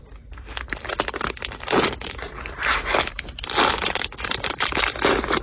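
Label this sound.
blind box packaging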